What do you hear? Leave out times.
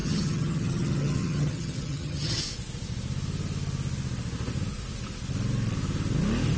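Motorcycle engine heard from on board while riding.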